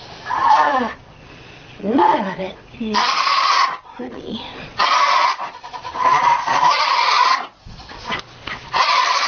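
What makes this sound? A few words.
goat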